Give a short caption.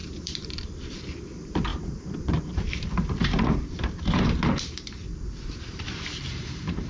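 Plastic push-tab fasteners being pried out of a car's plastic wheel-well liner: irregular clicks, snaps and knocks of plastic and tool.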